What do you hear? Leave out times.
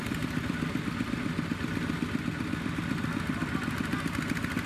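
Two-wheel walking tractor's single-cylinder diesel engine running steadily with a fast, even chugging while it pulls a loaded rice trailer through deep mud.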